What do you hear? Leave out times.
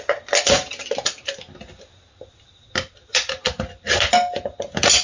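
Craft knife cutting around the top of a thin aluminium drink can.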